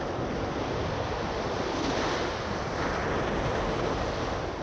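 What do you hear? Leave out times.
Small ocean waves breaking and washing up the sand at the shoreline.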